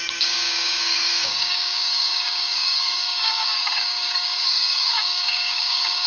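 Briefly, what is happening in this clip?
Powermatic 3520B wood lathe running while the spinning resin-and-wood piece is smoothed, a steady hiss of abrasive or tool on the work.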